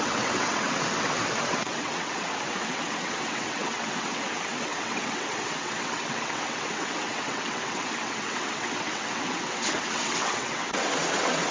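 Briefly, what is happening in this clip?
Shallow rocky forest stream running over stones and small cascades.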